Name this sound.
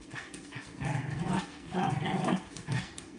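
dog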